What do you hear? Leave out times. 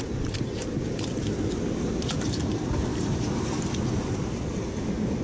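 Sea surf washing against rocks, with wind rumbling on the microphone.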